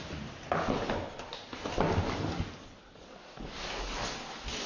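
A large strapped cardboard box being shifted and scraped along as it is manoeuvred, with two louder bumps about a second and two seconds in.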